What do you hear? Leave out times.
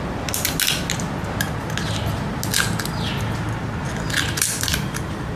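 Small pliers cracking and snapping pieces off a thin spiral seashell.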